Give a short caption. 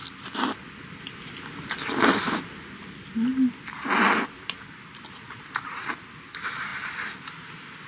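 A person slurping thick jajangmyeon (black-bean-sauce) noodles.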